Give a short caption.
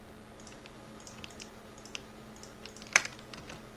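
Sparse, faint taps and clicks on a computer keyboard.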